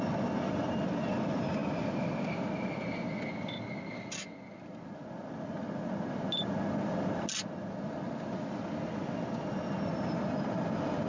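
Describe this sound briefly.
A-10 Thunderbolt II's twin TF34 turbofan engines rumbling as the jet flies low, with a high whine that falls in pitch as it goes by, several times over. A few sharp clicks break in along the way.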